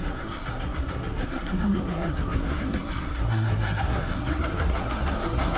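Tractor's diesel engine running steadily with an even chugging pulse.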